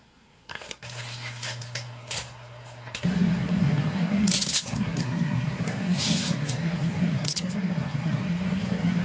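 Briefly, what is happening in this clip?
Cooking sounds.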